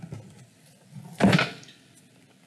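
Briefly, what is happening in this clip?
Handling noise from hardcover books being moved.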